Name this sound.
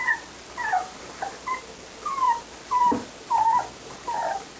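puppy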